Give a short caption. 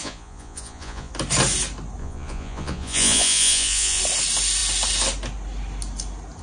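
Cordless drill/driver running in repeated short runs with pauses between, spinning out the Torx screws and 7 mm bolts that hold a C7 Corvette's front wheel-well liner and lower bumper.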